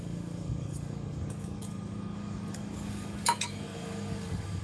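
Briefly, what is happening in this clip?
Hand hammer striking a red-hot machete blade on a small steel anvil.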